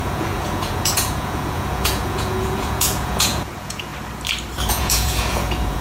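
A person eating rice: faint chewing with scattered soft clicks of chopsticks and a spoon against the rice bowl, and one sharper click late on.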